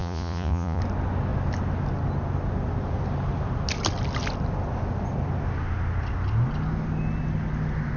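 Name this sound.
water splashing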